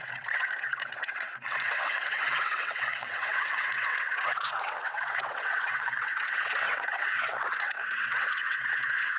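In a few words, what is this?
water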